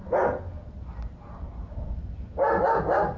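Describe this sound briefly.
A dog barking.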